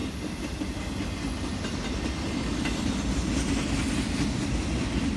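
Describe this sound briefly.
Freight cars of a mixed freight train rolling past close by.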